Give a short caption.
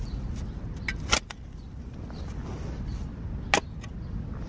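Steel shovel blade being driven into garden soil, with scattered sharp crunches and snaps as the sharpened edge cuts through dirt and small roots, over a steady low rumble.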